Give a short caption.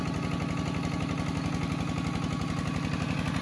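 Single-cylinder diesel engine of a two-wheel walking tractor running under load with a rapid, even firing beat.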